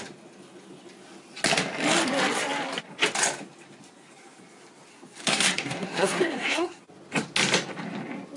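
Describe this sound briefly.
A handboard being popped, flipped and landed on a wooden table: scattered sharp clacks and knocks of its deck and wheels hitting the wood, with rolling between them.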